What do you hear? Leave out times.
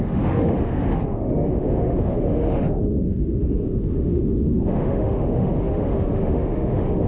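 Wind buffeting the microphone of a pole-mounted action camera during a tandem paraglider flight: a loud, steady rumble with a few brief gustier flares.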